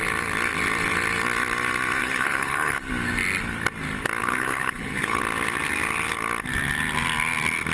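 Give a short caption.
Two-stroke engine of a grass-track racing kart at full race pace, heard onboard, its revs climbing and dropping over and over as it accelerates and lifts off through the corners.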